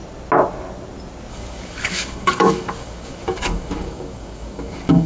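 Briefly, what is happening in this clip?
Hard objects being handled and set down.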